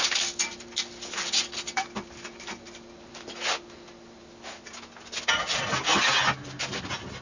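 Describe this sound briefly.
Scattered clanks, knocks and scrapes of steel tubing and hand tools being handled on a steel welding table.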